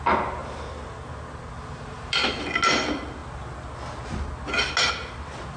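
Steel tools and parts clanking against the metal of a horizontal boring mill's spindle head: four sharp metallic clanks, each ringing briefly, one near the start, two close together in the middle and one near the end.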